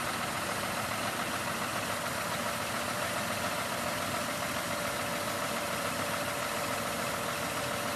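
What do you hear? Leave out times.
Scania 470 hooklift truck's diesel engine running steadily, driving the hydraulics as the JOAB hook arm swings out backwards.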